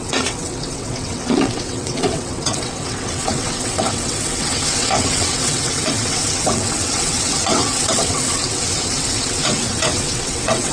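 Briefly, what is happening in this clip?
Onions and tomatoes frying in oil in a wok, sizzling steadily, while a perforated metal spatula stirs and scrapes, clicking sharply against the pan.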